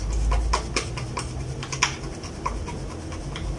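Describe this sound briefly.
Razor scraping through stubble in short, irregular strokes, each a small crackling click.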